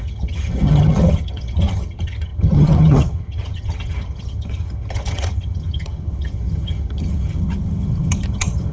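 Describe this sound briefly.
Kitchen tap running into a plastic basin in a stainless-steel sink, filling it with water.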